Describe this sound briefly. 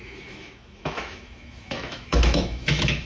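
Scattered light clicks.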